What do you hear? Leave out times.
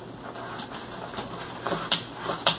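A plastic knife sawing through a crusty ciabatta roll on a paper plate: irregular scraping and crackling strokes with small clicks.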